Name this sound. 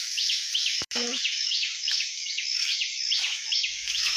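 insect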